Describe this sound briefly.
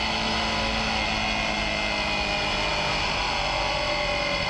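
Suzuki V-Strom 650's V-twin engine pulling through a run of bends, its pitch rising and falling repeatedly as the throttle is rolled off and back on, over a steady rush of wind and road noise.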